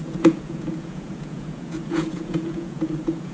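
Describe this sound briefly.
Small scattered clicks and taps as a tool and fingers press an adhesive LED strip onto the edge of a plastic LCD backlight frame.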